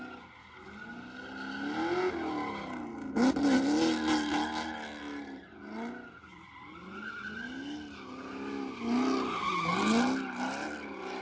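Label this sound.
car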